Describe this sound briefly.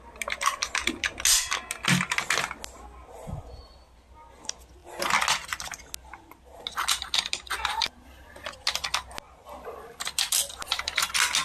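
Plastic clicks and snaps from a multi-button pencil case as its buttons are pressed and its spring-loaded drawers and lids pop open and are pushed shut. The clicks come in quick irregular clusters.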